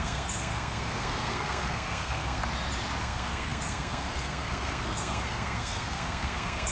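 Outdoor yard ambience: a steady low hiss with short, very high-pitched chirps repeating every second or two, and a single faint click about two and a half seconds in.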